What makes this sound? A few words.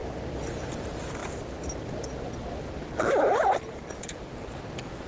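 zipper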